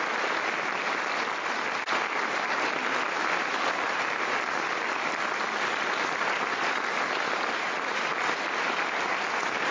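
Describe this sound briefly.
Audience applauding: steady, sustained clapping from a large crowd.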